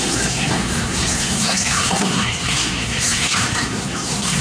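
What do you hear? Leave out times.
Tap water running into a stainless steel kitchen sink while dishes are washed, with ceramic bowls and plates clinking and knocking against each other now and then.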